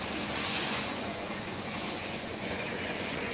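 A steady engine drone with an even background hiss, unchanging in level.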